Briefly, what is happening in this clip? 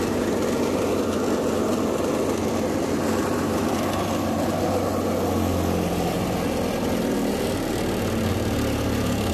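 Electric wood-and-branch chipper, driven by a 2 HP (1500 W) electric motor, running loud and steady as it shreds branches and leaves into fine chips.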